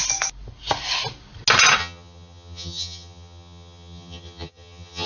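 A knife knocking and clicking on a wooden cutting board as hot chili peppers are cut, a few separate strikes with one loud knock about one and a half seconds in.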